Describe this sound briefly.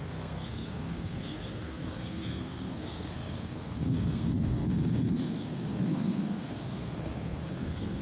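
Steady evening chorus of insects, crickets and the like, a continuous high-pitched trill with a fainter pulsing chirp below it. A few short low rumbles come and go.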